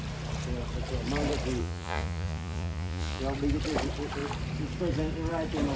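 Indistinct voices, heard in short snatches over a steady low rush of river water.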